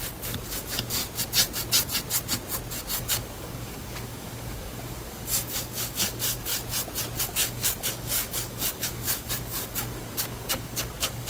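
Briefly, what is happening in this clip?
Paintbrush bristles dabbing and scrubbing on an acrylic canvas panel.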